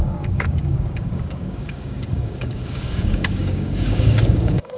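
Low rumble of a car heard from inside the cabin, with a few faint clicks, cutting off suddenly near the end.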